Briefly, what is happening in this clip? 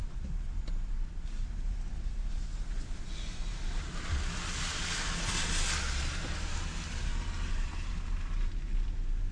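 Jeep Gladiator driving slowly over a rough dirt trail, heard from inside the cab: a steady low engine and drivetrain rumble with scattered knocks and rattles from the bumpy ground.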